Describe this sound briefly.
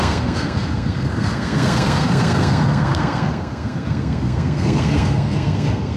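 Double-stack intermodal freight train's container well cars rolling past close by.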